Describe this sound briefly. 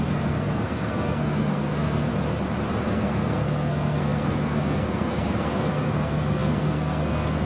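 Bus cruising on a highway, heard from inside the cabin: a steady engine drone and road noise.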